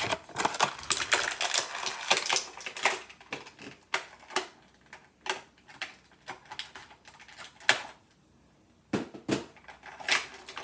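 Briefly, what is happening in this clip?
Toy packaging being torn open and handled.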